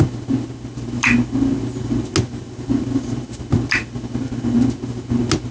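About four short pops from a 17-inch MacBook's built-in speakers, roughly one every second and a half, as the sound balance is shifted between left and right. Sound coming from both sides shows the resoldered speaker connector is working.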